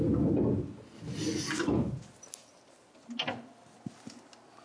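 Seibu 2000 series commuter train's sliding passenger doors running along their tracks and shutting with a thump about two seconds in, followed by a few light clicks.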